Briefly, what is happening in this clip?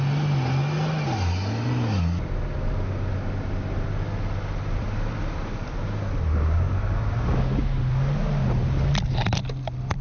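Off-road 4x4's engine working hard under load as it climbs a steep, muddy hill, revs holding and dipping.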